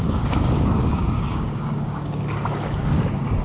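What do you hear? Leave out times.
Water splashing and lapping against an inflatable kayak, with wind buffeting the microphone.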